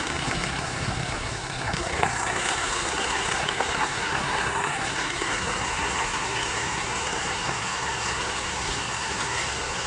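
Diesel engine of a Mahindra 595 Turbo tractor running steadily under load as it pulls a levelling board through wet paddy mud.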